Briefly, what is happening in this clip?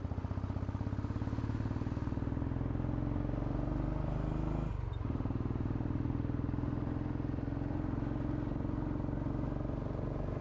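Motorcycle engine running under way.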